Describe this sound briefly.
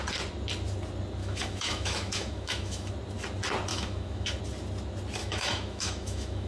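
Tarot cards being handled on a table: irregular light taps and flicks as cards are picked up, turned and laid down, over a low steady hum.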